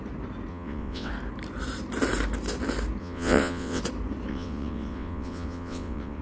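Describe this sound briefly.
A person eating instant ramen noodles.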